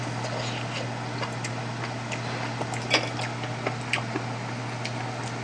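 A few light clicks of chopsticks against a ceramic bowl as food is picked up, the clearest about three seconds in, over a steady low hum.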